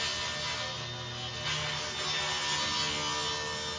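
Table saw blade ripping a full sheet of 3/4-inch plywood lengthwise down the middle, with the saw's motor humming underneath. The cutting noise eases briefly about a second in, then picks up again as the sheet is fed on.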